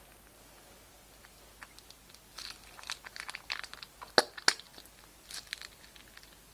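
Glossy slime being squeezed from a plastic piping bag onto more slime, making sticky wet clicks and small pops. The clicks come in scattered clusters, with two sharp, louder pops close together in the middle.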